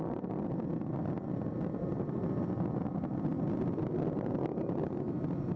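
Steady, deep rushing roar of the space shuttle Atlantis climbing on its two solid rocket boosters and three main engines during ascent.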